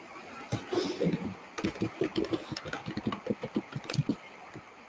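Computer keyboard typing: a quick, irregular run of keystrokes, several a second, with the loudest key presses about two seconds and four seconds in.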